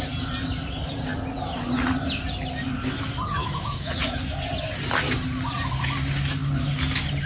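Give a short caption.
Countryside ambience: scattered short animal calls, birds among them, over a steady low background noise.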